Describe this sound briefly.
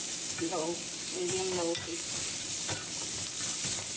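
Wooden spatula stirring and scraping sliced shallots and garlic cloves in a nonstick wok over a gas flame, with a steady sizzle as they roast and occasional clacks of the spatula against the pan.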